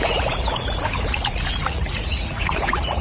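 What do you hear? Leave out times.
Shallow water splashing and sloshing irregularly as hands grope through it and the mud beneath for fish, with scattered louder splashes.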